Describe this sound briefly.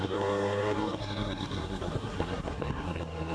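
Yamaha MT-09 three-cylinder engine pulling the bike along city streets.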